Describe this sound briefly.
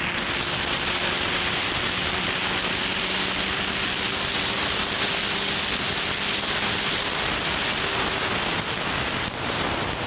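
Onboard sound of a Lotus 61 Formula Ford at speed on a flooded track.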